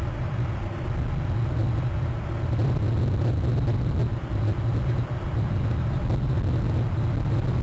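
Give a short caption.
Steady, loud low rumble with no clear breaks.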